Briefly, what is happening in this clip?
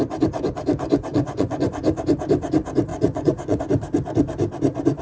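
A coin scraping the latex coating off a paper scratch-off lottery ticket in fast, even back-and-forth strokes.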